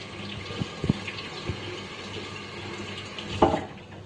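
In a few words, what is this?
water tap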